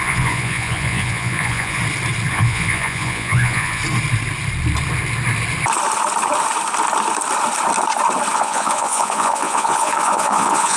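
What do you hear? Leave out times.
Water rushing and splashing along the hull of a heeled sailboat under way, with wind on the microphone.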